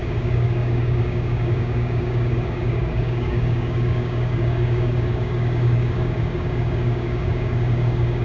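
Steady low electrical or mechanical hum with a faint even hiss: constant room background noise with no events in it.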